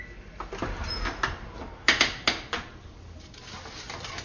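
Oven door opening and a metal sheet pan knocking and scraping on the wire oven rack as it is slid out: a string of sharp clicks and clanks, loudest about two seconds in.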